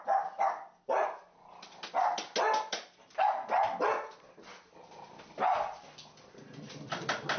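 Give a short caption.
A pug barking over and over, sharp barks coming in quick runs of two to four with short pauses between runs.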